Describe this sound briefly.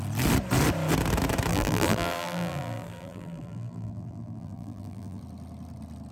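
LS V8 engine with open individual exhaust stacks, free-revved while parked: the revs fall away.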